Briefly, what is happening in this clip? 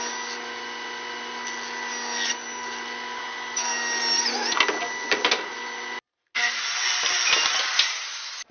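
Table saw running with a steady motor hum while it crosscuts 3/4-inch plywood fed on a wooden crosscut sled.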